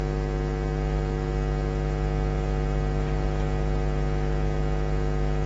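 Steady electrical mains hum with a stack of overtones, unchanging throughout: electrical interference picked up in the recording chain.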